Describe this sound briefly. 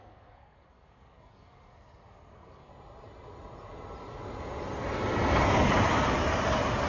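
An LNER Class 800 Azuma train passing close by on the main line.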